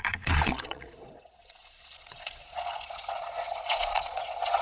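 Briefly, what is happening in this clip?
River water rushing and gurgling as heard by an action camera held under the surface, muffled and dense, with knocks and bumps of the camera housing.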